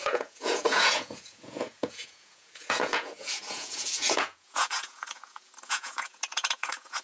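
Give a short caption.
Irregular clicks, rattles and scrapes of one-handed bar clamps and plywood pieces being handled on a wooden workbench.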